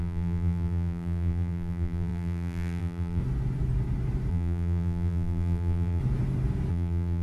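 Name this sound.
car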